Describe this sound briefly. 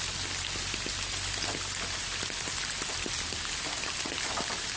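Steady rain.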